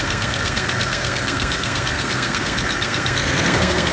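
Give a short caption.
1996 Mitsubishi Pajero's 3.5-litre DOHC 24-valve V6 petrol engine running.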